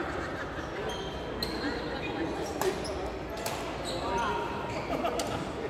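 Badminton rally: rackets striking the shuttlecock in several sharp cracks, the loudest near the middle, with short squeaks of shoes on the court floor, over echoing background chatter in a large hall.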